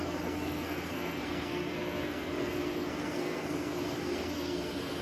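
Steady drone of a running monocable gondola line, its haul rope passing over the tower sheaves, with a low hum throughout.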